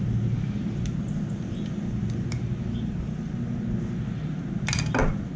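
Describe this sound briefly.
Light clicks and taps of a rubber hose and small fittings being worked onto a Honda Magna 750 carburetor bank by hand, over a steady low hum.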